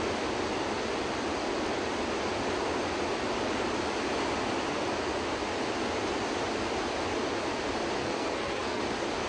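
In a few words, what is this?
dam spillway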